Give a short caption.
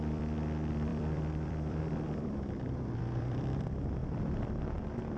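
GP123 engine of a Laser model aerobatic plane heard from an onboard camera, with wind rushing over the airframe.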